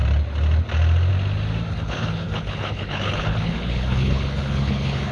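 Farm tractor's diesel engine running under load while towing a stuck car through deep snow. It revs up between about one and a half and three and a half seconds in, then holds a steady higher pitch.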